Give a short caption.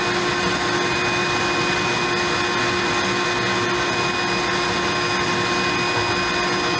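Electric woodworking power tool cutting lumber.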